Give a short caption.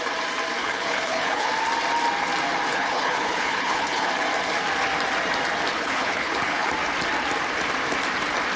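Long, steady applause from a large crowd of House members clapping.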